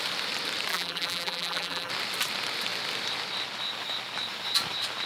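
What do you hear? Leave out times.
Steady rain falling.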